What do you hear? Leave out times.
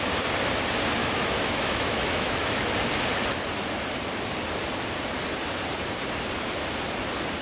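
Whitewater rapids of the South Fork American River in flood, a steady rushing noise of high water.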